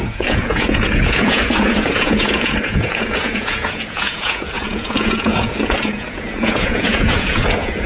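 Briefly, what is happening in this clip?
Mountain bike rolling fast over a dry, leaf-covered dirt trail: tyres crunching through fallen leaves, with a dense run of clicks and rattles from the bike bouncing over roots and bumps.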